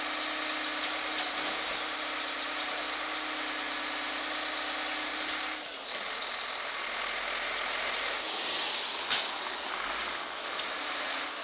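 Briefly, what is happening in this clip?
Heavy lorry's diesel engine running steadily with a hum that drops out for a while mid-way.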